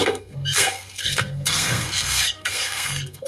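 Wet cement-and-sand mix being dropped into a wooden mold and worked by hand: gritty scraping and rustling with a few sharp knocks, the loudest at the very start.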